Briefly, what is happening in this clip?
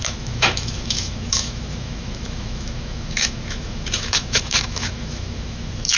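Thick gold foil wrapper being torn and crinkled between fingertips close to a microphone: irregular sharp crackles in bursts with short quiet gaps.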